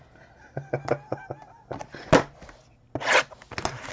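A man's short laugh, with trading-card packs being handled on a tabletop: a sharp tap a little past halfway, then a brief rustle.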